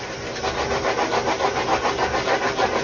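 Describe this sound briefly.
A small handheld heat tool blowing over a wet acrylic pour painting: a steady hiss with a fast flutter, used to heat the paint surface.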